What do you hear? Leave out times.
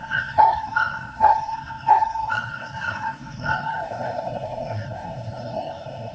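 Gibbon calling.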